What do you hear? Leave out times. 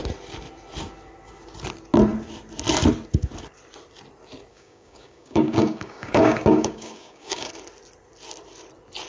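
Handling noise close to the microphone.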